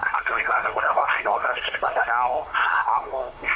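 Continuous speech in a narrow, telephone-like sound that lacks the high end.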